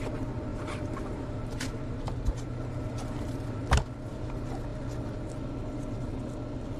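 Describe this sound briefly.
Steady machine hum throughout, with scattered light knocks and clicks of a knife and meat on a plastic cutting board.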